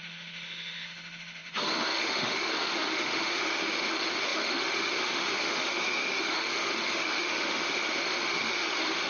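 Spinn coffee maker's built-in grinder grinding coffee beans at the start of a grind-and-brew cycle. It starts abruptly about two seconds in, runs evenly for about seven and a half seconds and stops just before the end, with a faint low hum before and after it.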